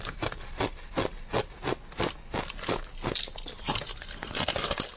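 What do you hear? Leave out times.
Close-up crunching and chewing of refrozen shaved ice.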